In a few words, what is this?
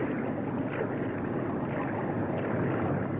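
ship engine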